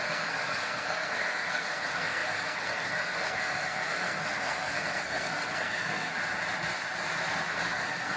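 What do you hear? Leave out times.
Bong fai dok fountain firework burning, throwing up sparks with a loud, steady rushing hiss.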